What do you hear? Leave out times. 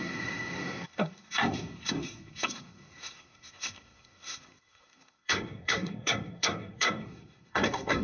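Hand socket ratchet clicking in runs of quick strokes, mixed with metal clanks and knocks, as hardware on a truck's rear wheel is worked loose.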